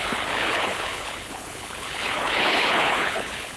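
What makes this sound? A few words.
sea waves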